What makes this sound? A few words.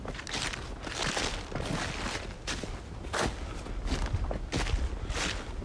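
footsteps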